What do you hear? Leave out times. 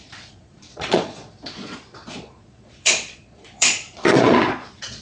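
Leaves and stems rustling as they are handled and set into a flower arrangement.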